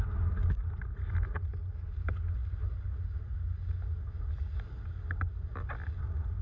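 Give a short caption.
Wind buffeting a rig-mounted action camera's microphone in a deep, steady rumble as a windsurf board planes over choppy water, with irregular splashes and spray slapping against the board and camera.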